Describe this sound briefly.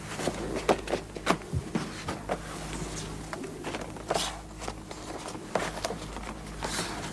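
Paper and photographs being handled on a desk: a folder opened and a stack of photos shuffled and spread out, making irregular rustles with scattered light taps.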